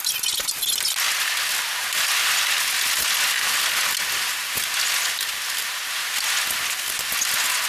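Light clicks and knocks of wooden slats being handled and fitted on a pine canoe frame, over a steady high hiss.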